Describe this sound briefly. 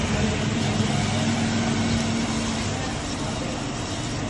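A steady low mechanical hum, an engine or motor running evenly.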